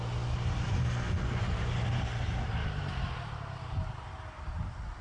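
WDP-4D diesel-electric locomotive's turbocharged EMD two-stroke V16 engine running hard as it hauls a passenger train away from a station, a steady deep drone with a higher whine that slowly falls in pitch.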